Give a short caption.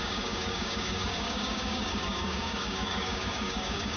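Heavy metal band playing live, recorded from within the crowd: loud distorted guitars over fast, steady kick-drum strokes.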